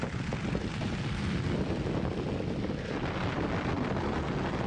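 Rocket engine exhaust noise at liftoff: a steady, rough rushing noise weighted toward the low end.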